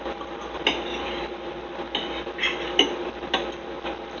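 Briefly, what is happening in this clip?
Cutlery clinking and scraping against plates as people eat, in short, irregular clicks. A faint steady hum runs underneath.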